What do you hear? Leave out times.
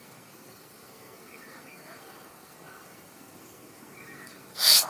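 Birds chirping faintly now and then over a steady outdoor background.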